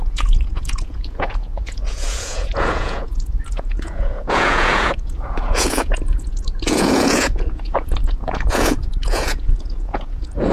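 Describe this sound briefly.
Close-miked eating: wet chewing and mouth clicks as a dumpling is chewed.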